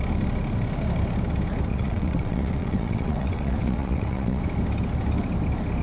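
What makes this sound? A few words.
bus engine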